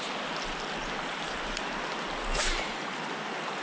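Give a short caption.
River water flowing steadily over a stony bed.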